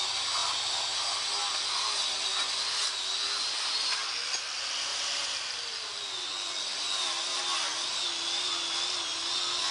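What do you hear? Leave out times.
Handheld grinder running continuously as it scrubs rust off the face of a cast iron lathe faceplate, with a scraping grind over the motor tone.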